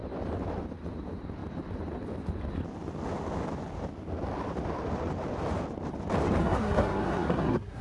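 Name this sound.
wind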